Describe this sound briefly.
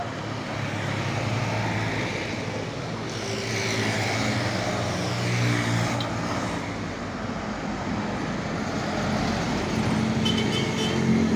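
Road traffic passing close by: cars, motorbikes and trucks driving past one after another.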